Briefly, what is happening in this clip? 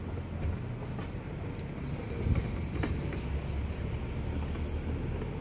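Steady outdoor background rumble with a few short sharp clicks.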